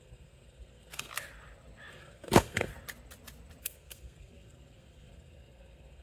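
An axe strikes a log once, a single loud chop about two and a half seconds in, followed by a few short sharp wooden clacks.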